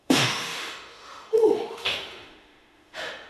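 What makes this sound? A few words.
breathing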